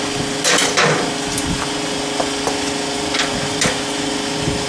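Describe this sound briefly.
Stick-electrode arc welding tack welds on steel: short bursts of crackling arc sizzle.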